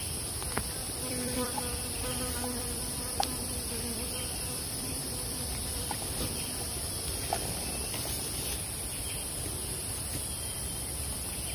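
Steady high-pitched drone of tropical forest insects, with a few faint ticks and rustles of hands working soil and twigs while a snare is set.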